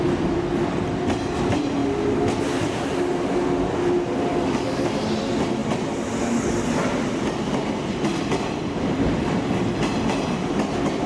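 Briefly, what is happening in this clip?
JR 185 series electric train pulling out along a platform, its MT54 traction motors humming while the wheels clack over the rail joints, with the station's hard walls adding echo.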